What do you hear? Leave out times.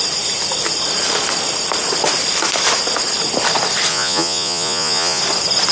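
Steady high trilling of insects, with scattered light clicks and rustles as gear and a wire are handled.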